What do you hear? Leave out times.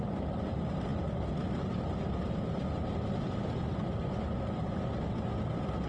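Steady road and engine noise of a car driving at highway speed, heard from inside the cabin.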